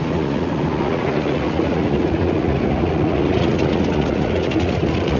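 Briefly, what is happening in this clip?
Ryko SoftGloss Maxx 5 soft-cloth car wash heard from inside the car: spinning cloth brushes scrubbing and slapping against the glass and body, with water spraying over it, a steady dense rumble.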